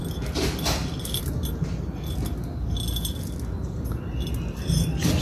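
Dry cat kibble rattling and clinking in a small glass jar as it is shaken out in several short bursts.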